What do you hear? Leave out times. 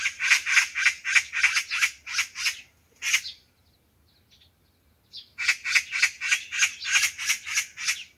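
Several Oriental magpies giving their harsh rattling chatter.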